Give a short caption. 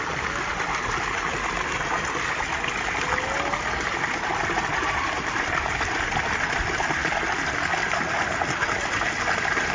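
Water pouring from a glazed clay jar and splashing down over the rocks of a garden rock fountain: a steady, even rush of falling and trickling water.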